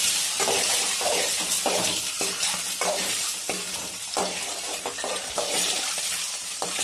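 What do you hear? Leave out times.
Peeled boiled eggs coated with turmeric sizzling steadily in hot oil in a metal kadai. A steel spoon scrapes and knocks against the pan again and again as the eggs are turned.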